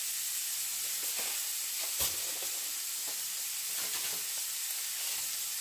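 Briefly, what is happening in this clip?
Diced pancetta sizzling in olive oil in a frying pan: a steady hiss with an occasional sharp pop.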